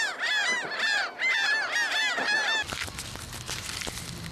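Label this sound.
bird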